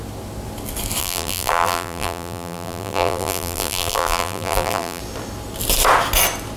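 Chef's knife chopping a bundle of fresh green beans on a plastic cutting board: faint crisp cuts in small clusters, with short pauses between.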